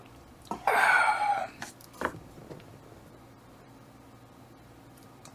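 Eating sounds of a person having sashimi: a loud breathy rush of about a second near the start, a sharp click a moment later, then quiet.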